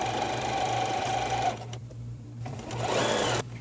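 Electric sewing machine stitching a seam at a steady speed for nearly two seconds. After a short pause comes a second, briefer run.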